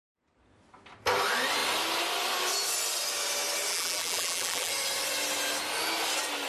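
Marcrist Extreme 355 chop saw, a 2300-watt saw with a 355 mm blade, cutting through a square block of solid wood. The loud cutting noise starts suddenly about half a second in, with a tone that rises at the start, and runs on evenly.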